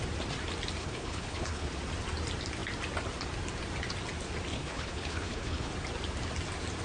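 Several cats eating wet tuna cat food mixed with water: faint, irregular wet smacking and lapping clicks.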